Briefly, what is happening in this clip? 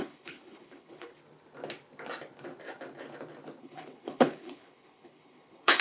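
Irregular clicks, taps and clatter of small metal parts and hand tools being handled and set down on a tabletop while an old amplifier's transformers, tube sockets and wiring are taken apart.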